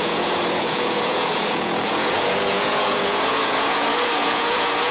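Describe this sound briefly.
Superstock race car's V8 engine heard from inside the cockpit, running hard at high revs.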